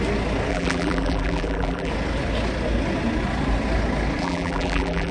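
A vehicle engine idling steadily, with a low rumble and faint voices in the background.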